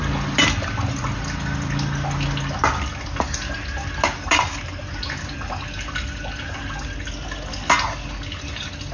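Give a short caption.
A metal spoon clinks now and then against a stainless steel bowl of marinated mackerel pieces.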